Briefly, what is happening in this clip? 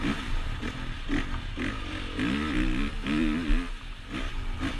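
2014 Honda CRF450's single-cylinder four-stroke engine revving up and falling back again and again as the throttle is opened and closed on a dirt motocross track, with steady wind rush on the helmet-mounted camera.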